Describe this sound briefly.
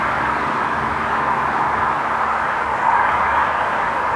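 Distant Eurocopter EC145 police helicopter hovering: a steady, even rush of rotor and engine noise with a low hum beneath.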